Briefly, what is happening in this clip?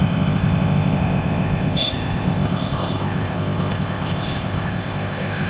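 Motorcycle engine running steadily under way, heard from on the moving bike.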